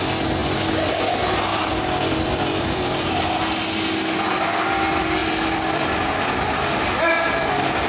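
Steady loud rushing noise with a low steady hum under it, and a brief voice about six and a half seconds in.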